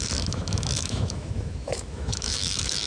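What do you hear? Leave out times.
Outdoor ambience.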